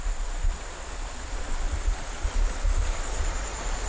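Steady high-pitched insect drone of the rainforest, with irregular low rumbling on the microphone.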